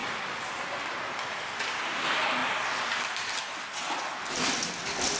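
Ice hockey play in an indoor rink: skates scraping and sticks clacking on the ice over a steady hall noise, with several sharp knocks. The loudest knock comes about four seconds in.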